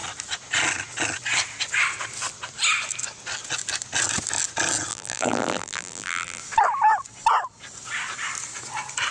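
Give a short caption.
A dog tugging on a stick, making a string of short, noisy breathy and growly sounds.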